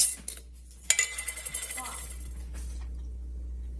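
Metal screw bands of glass canning jars being unscrewed and set down, a few sharp clinks of metal on glass and countertop; the loudest, about a second in, rings briefly.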